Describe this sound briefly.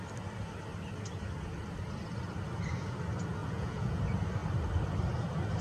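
A Boeing 737-800's CFM56 jet engines running at idle as the airliner taxis after landing.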